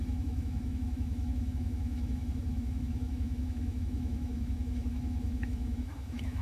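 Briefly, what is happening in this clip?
Pickup truck idling, a steady low hum heard inside the closed cab.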